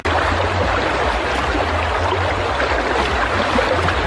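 Steady rush of shallow river water moving around wading legs and a wet cast net, with a steady low rumble underneath.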